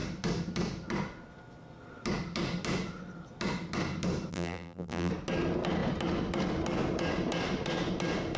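A hammer striking repeatedly to drive a hand-forged hatchet head down onto its hardwood handle: a steady run of sharp blows about three a second, each with a faint metallic ring. After the first six or so blows comes a pause of about a second, then the blows resume and carry on.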